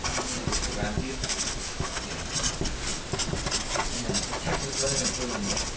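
Felt-tip marker writing on paper in short, quiet strokes.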